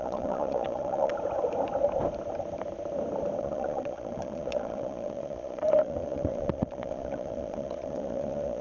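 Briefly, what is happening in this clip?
Underwater ambience picked up by a camera below the surface: a steady low hum over a muffled wash of water.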